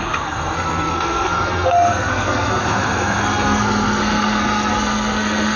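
ANOA X750 robot vacuum running in its standard cleaning mode: a steady hum of its suction fan and brushes. There is a click at the start and a short, louder blip about two seconds in, and a deeper hum sets in about three seconds in.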